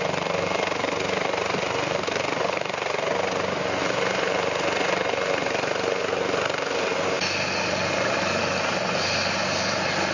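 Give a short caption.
AgustaWestland AW189 twin-turbine helicopter running on the ground with its rotors turning, a steady loud mix of turbine engine and rotor blade noise.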